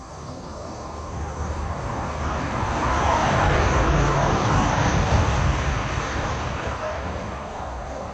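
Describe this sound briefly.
Crickets chirping steadily.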